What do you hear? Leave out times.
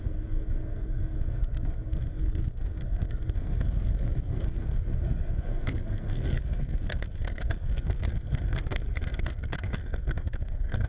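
Twin outboard motors driving a rigid inflatable boat at speed through chop, under a heavy low rumble of wind on the microphone, with frequent knocks and slaps of the hull and spray on the water.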